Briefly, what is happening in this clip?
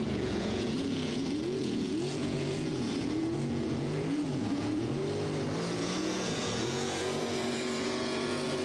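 Mud-racing trucks' high-powered engines at full throttle, revving hard, the pitch dropping and climbing again many times as they accelerate and shift.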